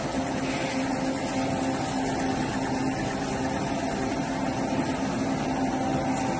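Toilet paper and kitchen towel converting machine with a nested embossing-lamination roller unit running at speed: a steady mechanical hum and whir with a constant drone that does not change.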